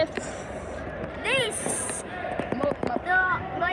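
Voices calling and shouting in a school gymnasium during a basketball game, with a few sharp knocks near the end.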